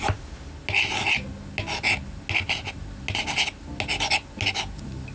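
A series of short scratchy strokes with small clicks, repeating about every half second to a second, like a pen or pencil scribbling.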